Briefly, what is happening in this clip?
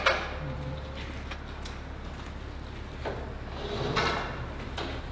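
Metal clanks and a sliding scrape from a casket lift as workers move a casket toward a mausoleum crypt.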